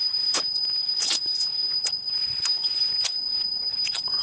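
Wet lip smacks and mouth clicks, about six scattered short ones, over a steady high-pitched tone.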